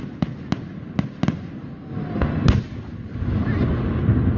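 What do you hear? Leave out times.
Fireworks going off.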